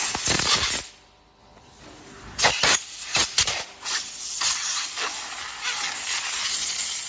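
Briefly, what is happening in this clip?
Steady hissing factory noise around a silicone compression-moulding press, with a few dull knocks.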